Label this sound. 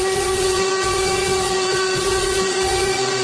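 electric grinder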